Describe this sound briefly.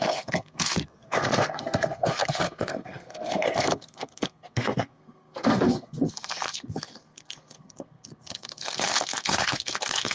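Packaging of a sealed Upper Deck Allure hockey card box being torn and crinkled open: plastic wrap and cardboard crackling and ripping in irregular bursts.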